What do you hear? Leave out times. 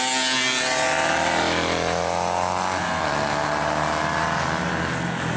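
Several vintage racing motorcycle engines (race bikes from 1969 and older) revving hard and changing gear around the circuit, their rising and falling pitches overlapping.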